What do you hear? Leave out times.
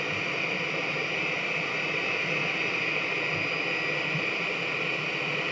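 Airbus A319 jet engines idling while the airliner taxis: a steady rushing hiss with a high whine on top.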